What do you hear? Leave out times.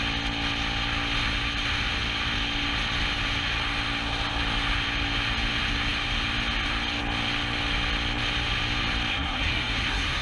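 Yamaha Cygnus scooter's single-cylinder engine running at a steady cruising speed, under steady wind and road noise.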